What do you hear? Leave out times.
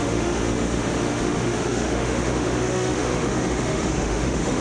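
A kid kart's small engine running steadily, its pitch drifting slowly up and down.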